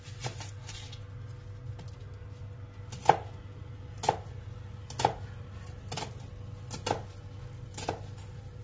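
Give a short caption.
Kitchen knife chopping onions on a cutting board.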